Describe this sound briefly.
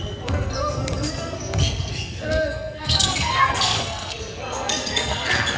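A basketball game in a gym: a ball bouncing on the hardwood court under many voices of players and spectators calling out, echoing in the large hall.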